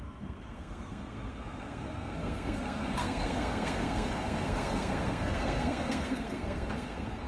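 Old Brussels PCC tram passing close by on street track. A motor whine rises in pitch as it approaches, the sound peaks as it goes past with a few sharp wheel clacks over the rail joints, and then fades as it moves away.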